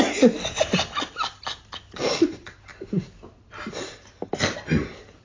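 A man and a woman laughing hard in short breathy bursts, with snorts in the man's laughter.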